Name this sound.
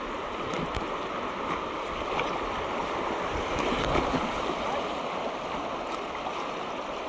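river rapids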